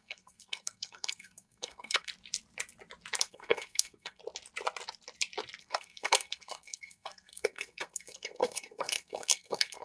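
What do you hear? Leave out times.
Wet bar of Nefis lavender soap being lathered: dense, irregular crackling and squishing of soapy lather and water, with a few soft low bumps.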